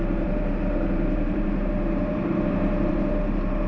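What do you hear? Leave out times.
Ford farm tractor's diesel engine running steadily, heard from inside the cab as it drives along pulling a hay feeder: an even hum with a few steady engine tones.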